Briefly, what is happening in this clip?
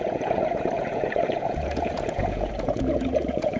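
Underwater bubbling and gurgling, typical of a scuba diver's exhaled regulator bubbles, with a dense crackle throughout.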